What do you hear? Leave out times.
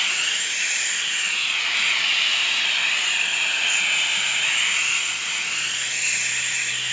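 McCulloch handheld steam cleaner with no nozzle tip, jetting pure steam straight into a seat belt: a loud, steady hiss whose pitch slowly wavers.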